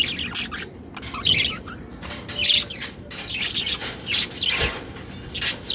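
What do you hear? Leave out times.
Budgerigars chirping at close range.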